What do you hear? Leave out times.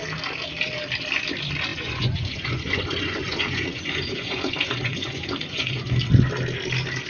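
Many lovebirds chattering together in a dense, continuous high-pitched twitter.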